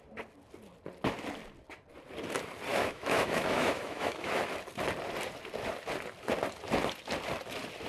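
Pine cones and pine branches tipped out of a sack onto a concrete floor: a run of knocks and clatters with the rustle of the sack and needles, loudest in the middle.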